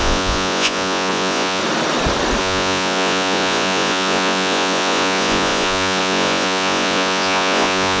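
Shallow river flowing over a stony riffle, a steady rushing of water. One sharp click about half a second in.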